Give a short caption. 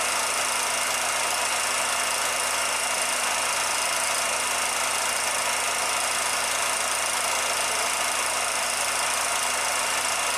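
A steady, unchanging mechanical drone with a constant hum and hiss, no rises, falls or breaks.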